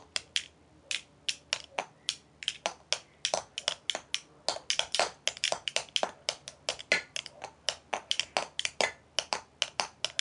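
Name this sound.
drumsticks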